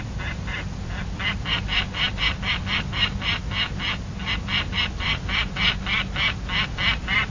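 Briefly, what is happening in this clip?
Juvenile peregrine falcon calling.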